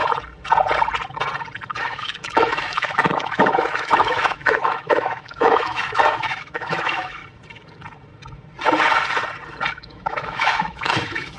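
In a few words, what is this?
mud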